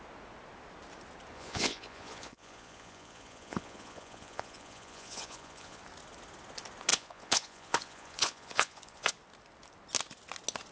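Dry dead twigs snapping as they are broken up: one sharp crack about one and a half seconds in, then a quick irregular run of crisp snaps, two or three a second, through the second half.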